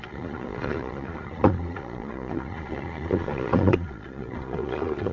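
Rowing shell under way: a clunk of oars and oarlocks comes with each stroke, about every two seconds, over a steady low rush of water and wind.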